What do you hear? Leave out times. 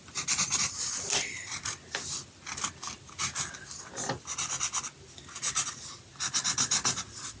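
Marker scribbling back and forth on a canvas, colouring in: a dry, scratchy rubbing.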